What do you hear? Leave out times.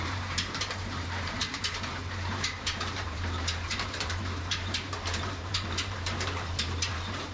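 Old diesel engine running steadily and driving a flour mill's line shaft. Its flat belts and pulleys whir and tick, over a constant low hum.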